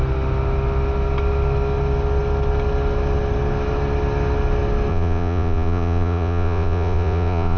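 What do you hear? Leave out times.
Outboard motor driving an inflatable boat, opened up for a power test.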